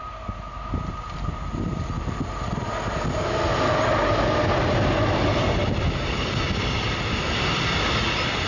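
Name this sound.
freight train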